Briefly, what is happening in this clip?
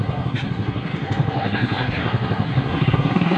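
Motorcycle engine running close by with a steady low rumble, with people's voices talking over it.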